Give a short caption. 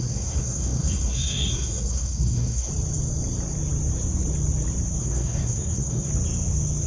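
Steady, high-pitched chorus of insects, crickets or similar, at a pond's edge.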